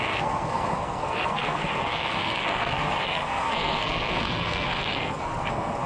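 Steady wind buffeting the microphone over a rush of water along a kayak's hull as a power kite tows it across choppy water.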